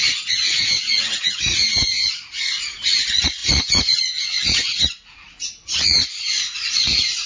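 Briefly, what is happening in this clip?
Caged sun conures screeching almost without pause, harsh high-pitched calls overlapping one another.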